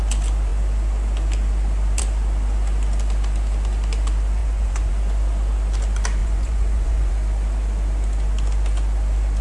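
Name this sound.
computer keyboard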